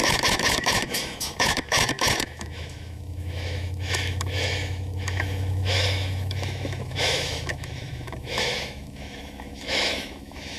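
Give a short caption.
Airsoft electric rifle (AEG) firing on full auto.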